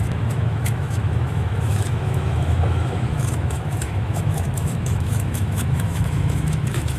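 Small scissors snipping through corrugated cardboard: a run of short crisp cuts, more frequent from about three seconds in, over a steady low rumble.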